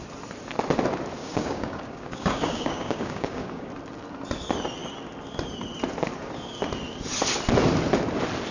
cologne, neusserstrasse, agneskirche, platz - Fireworks on New Year's Eve
Fireworks in the night of New Year's Eve, church bells of St. Agnes, people sharing new years wishes